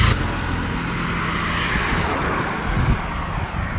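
A motor vehicle passing close by on the road: its engine is loudest right at the start and cuts away within the first half-second, leaving road noise that fades over the next few seconds.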